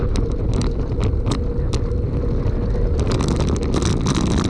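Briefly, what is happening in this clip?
Loud, steady wind buffeting the camera microphone while descending a mountain road at speed, with a steady hum underneath.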